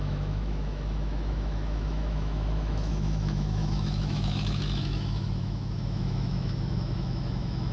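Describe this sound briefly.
Vehicle engine running with road and tyre noise, heard from inside the cab while driving on a rough road. The engine note shifts slightly up and down.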